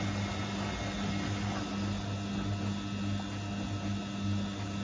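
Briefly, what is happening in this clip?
Samsung and Gorenje front-loading washing machines running side by side in their wash cycles, drums turning bulky, sudsy loads, with a steady motor hum that pulses slightly.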